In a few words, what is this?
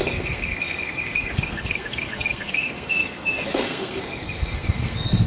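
wind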